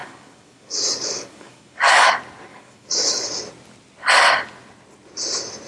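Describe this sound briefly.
A woman breathing hard through a set of single-leg dumbbell rows, in an even rhythm.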